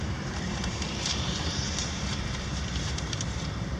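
Steady engine and tyre noise heard from inside the cab of a 2003 Ford Explorer Sport Trac, its V6 pulling the truck along at low speed.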